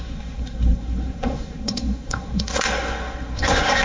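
A handful of sharp, separate clicks from a computer keyboard and mouse, the two loudest a little under a second apart near the end, over a low steady hum.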